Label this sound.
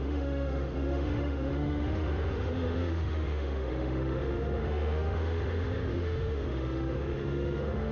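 motorcycle engine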